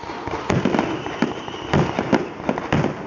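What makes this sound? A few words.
fireworks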